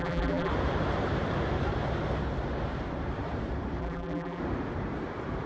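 Steady low engine rumble with wind on the microphone, easing off a little toward the end.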